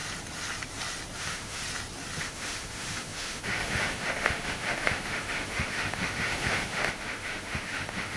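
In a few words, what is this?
hair washing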